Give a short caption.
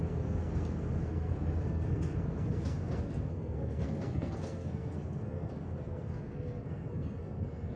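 Cabin noise inside a MAZ-105 articulated city bus: engine and road rumble while it drives, easing off as the bus slows.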